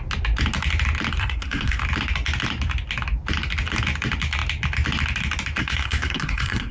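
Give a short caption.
Fast, continuous typing on a Monokei/TGR Tomo 75% mechanical keyboard with lightly lubed Akko Sakura linear switches, a polycarbonate plate in a hybrid o-ring and top mount, Cherry stabilisers and GMK keycaps.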